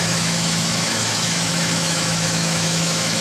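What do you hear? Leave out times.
Allis-Chalmers tractor engine running steadily under load, pulling a weight sled.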